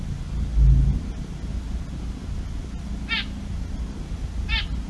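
Two short, high animal calls about a second and a half apart, over a faint low hum, with a dull low bump about a second in.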